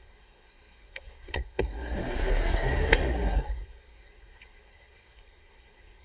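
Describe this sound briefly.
Underwater scooter (diver propulsion vehicle) motor whirring steadily, cutting off and restarting several times with its pitch sweeping at each start.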